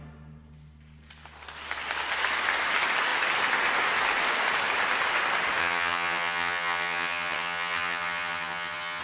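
The wind orchestra's final chord dies away in the hall's reverberation, a low note lingering briefly, then the audience breaks into steady applause about a second in, easing off slightly near the end.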